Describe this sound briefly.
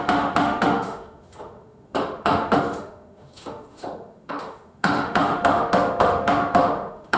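Wooden carver's mallet tapping a carving gouge into cherry wood.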